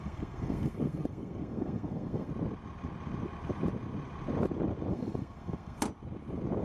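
A school bus engine running at a steady idle, a low rumble that wavers in level, with a single sharp click about five and a half seconds in.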